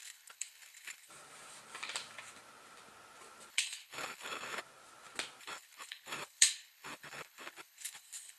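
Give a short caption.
Paper being handled close by: irregular short rustles with a few sharp clicks, between stretches of quiet room tone.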